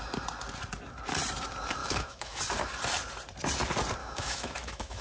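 Paper banknotes rustling and flicking as a stack of bills is drawn out of a plastic cash envelope and leafed through by hand, with one sharper crisp snap about one and a half seconds in.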